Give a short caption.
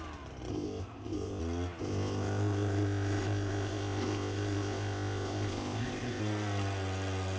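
Small petrol engine of a handheld soil auger being started.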